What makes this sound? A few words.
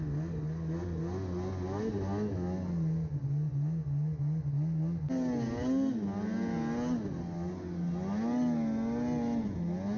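snowmobile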